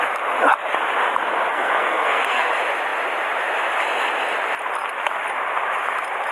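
Steady wash of sea surf breaking against a rocky shore, with a couple of sharp knocks about half a second in.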